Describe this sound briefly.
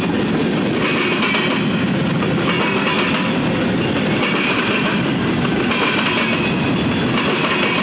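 Freight train cars (autoracks and covered hoppers) rolling past close by.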